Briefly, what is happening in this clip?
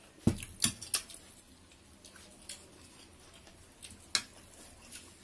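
Tableware at a meal: scattered clicks and clinks of plates, a drinking glass and a spoon.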